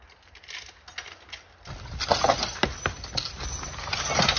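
Belgian draft horse team moving in harness, with chains and metal hardware clinking and knocking, louder from about two seconds in after a quieter stretch of faint clicks.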